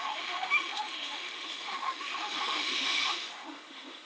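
Film soundtrack from a television: a loud rushing, hissing noise that sets in suddenly and dies away about three and a half seconds in, over a faint steady hum.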